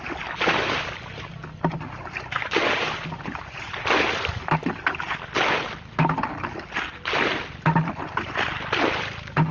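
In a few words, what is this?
bailing water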